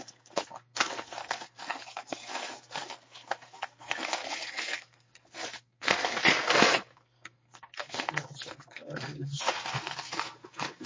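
Plastic shipping bag and garment wrapping crinkling and rustling in bursts as the package is opened by hand and the shirt pulled out; loudest about six seconds in.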